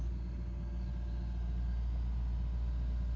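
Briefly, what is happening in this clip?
Yanmar mini excavator's diesel engine running at a steady speed while the machine works.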